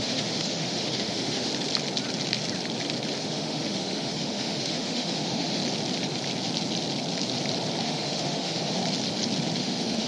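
Steady outdoor background hiss with faint scattered crackling ticks.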